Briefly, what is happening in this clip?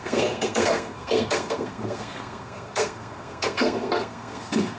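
Steel bar clamps being adjusted and tightened across a freshly glued-up panel of scaffold boards: irregular metal clunks, clicks and short scrapes, about a dozen in all.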